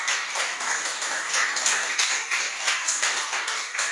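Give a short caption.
Audience clapping.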